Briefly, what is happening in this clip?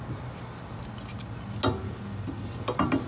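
A metal sway-bar mounting bracket being handled and fitted against the rear sway bar's bushing and the car's underbody: irregular sharp clinks and knocks of metal on metal, a dozen or so.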